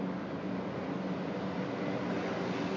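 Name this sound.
helicopter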